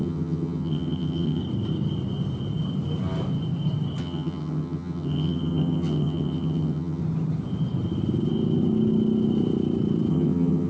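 Electric commuter train rumbling as it approaches, growing louder about seven and a half seconds in. Over it, a steady high-pitched tone sounds in long stretches broken by short gaps.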